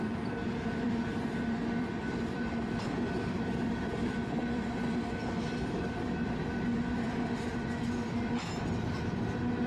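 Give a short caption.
BNSF grain train of covered hopper cars rolling past at steady speed: continuous rumble and clatter of steel wheels on rail, with a steady whine held over it.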